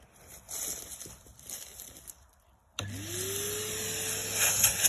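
Numatic Henry 200 vacuum cleaner switched on halfway through, its motor whining up in pitch within a second and then running steadily with a low hum. Before it starts there are faint scattered handling sounds, and sharp clicks join the motor near the end.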